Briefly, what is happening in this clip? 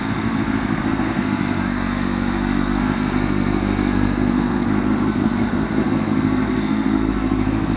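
Motorcycle engine running at low, fairly steady speed during slow cone-weaving maneuvers.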